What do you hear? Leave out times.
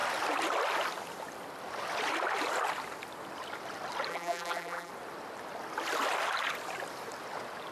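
Ocean waves washing in.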